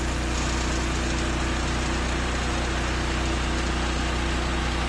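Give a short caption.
Woodland Mills HM126 portable bandsaw mill's 14 hp gas engine running steadily as the band blade cuts through a cedar log.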